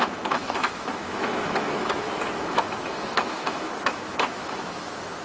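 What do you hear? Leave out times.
Irregular small clicks and ticks of a plastic threaded knob being screwed down by hand into a fiberglass kayak deck, tightening the joint between the take-apart hull sections.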